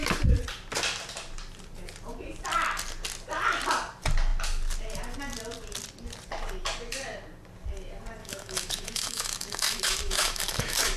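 Foil trading-card packs of 2020 Panini Prizm Quick Pitch baseball crinkling and tearing open, faint for most of the time with sharper crinkling in the last couple of seconds.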